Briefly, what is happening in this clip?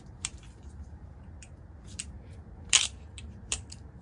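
Balisong (butterfly knife) being flipped: its handles and blade clack against each other in sharp metallic clicks, singly and in quick runs at an irregular pace, with short pauses between tricks.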